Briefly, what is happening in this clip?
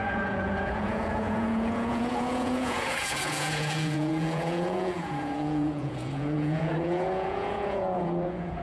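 Car engines revving up and down, several at once with their pitches rising and falling.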